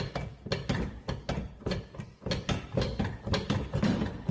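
Hydraulic shop press being worked to press a bearing into an electric hub motor's side cover. It makes a quick, even run of knocks, about three or four a second.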